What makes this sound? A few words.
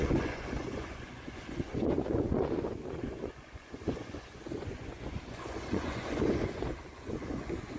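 wind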